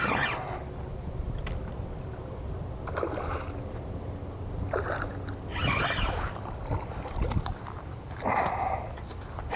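Water splashing and sloshing at the bank in several short, irregular bursts, over a steady low rumble.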